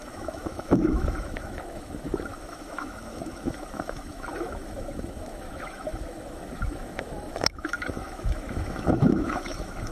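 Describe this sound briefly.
Seawater heard through a camera held underwater: muffled gurgling and sloshing that swells and fades irregularly, with no clear pattern.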